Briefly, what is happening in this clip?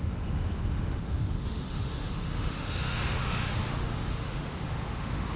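Steady outdoor rumble: wind on the microphone mixed with road traffic noise.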